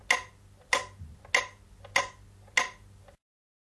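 A series of sharp, ringing struck hits, five of them evenly spaced a little over half a second apart, over a faint low hum; the sound cuts off suddenly a little past three seconds in.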